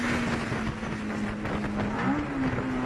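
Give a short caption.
Race car engine held at high revs, heard from inside the stripped cabin.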